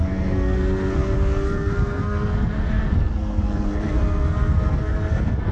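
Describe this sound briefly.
Yamaha two-stroke twin motorcycle engine running at speed, its pitch climbing under acceleration and dropping back several times as the rider shifts and eases off. Heavy wind buffeting on the microphone from the windscreen runs under it.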